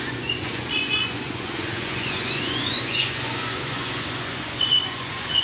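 Steady rumble of street traffic, with motorbike engines running past, and a few short high tones over it about half a second in and near the end.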